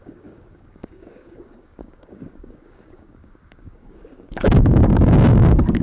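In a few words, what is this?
river water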